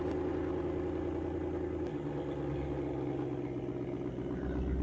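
Ford Mustang GT's 5.0-litre V8, with factory active exhaust and a resonator delete, idling steadily after a cold start. The exhaust note changes slightly about two seconds in.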